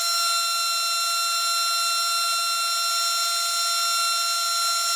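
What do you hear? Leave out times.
Small vacuum-cleaner motor pushed to its limit, spinning above 80,000 RPM with a steady high-pitched whine.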